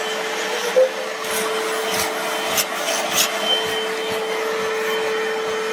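Bissell Little Green portable carpet cleaner running, its motor giving a steady hum and a rush of suction as the hand tool's nozzle is drawn over carpet.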